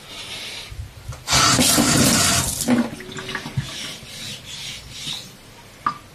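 Water splashed onto a whetstone, a short rush about one and a half seconds in, then a softer wet swishing as a hand spreads the water over the stone's surface. A light click near the end as the knife blade is set on the stone.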